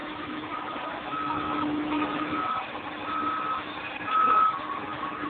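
Backup alarm of a CAT 903G compact wheel loader beeping about once a second while the machine reverses, with the engine running steadily underneath.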